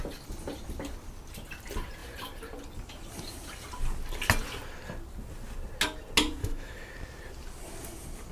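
Petrol sloshing inside a motorcycle fuel tank as the tank is tipped to run fuel over to the tap side, with a few sharp knocks of the tank being handled partway through.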